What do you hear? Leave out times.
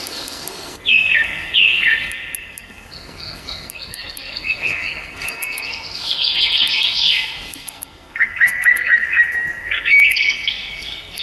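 Birds chirping, with short trilled calls coming in bursts separated by brief pauses.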